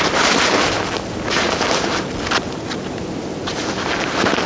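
Nylon stuff sack and hammock fabric rustling as they are handled in short bursts, with a sharp click about four and a half seconds in.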